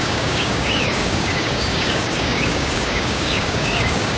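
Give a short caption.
Waterfall's steady rush of falling water, with small birds chirping in short calls scattered over it.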